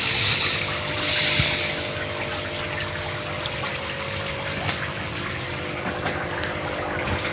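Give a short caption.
Water trickling steadily into a cement tank, with a steady low hum underneath.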